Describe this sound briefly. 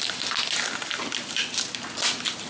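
Plastic packaging crinkling and crackling in quick irregular bursts as hands pull and work at it, trying to get the wrapper off.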